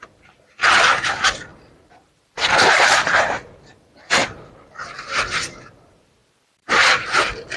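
Fabric bag rustling in a string of short bursts as hands unfold it, pull it open and handle the cloth.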